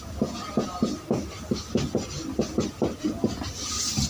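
Felt-tip marker writing on a whiteboard: a faint, quick series of short taps and scratching strokes as letters are written, stopping shortly before the hand lifts away.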